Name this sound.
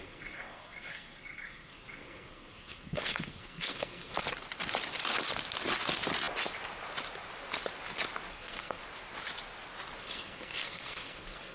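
footsteps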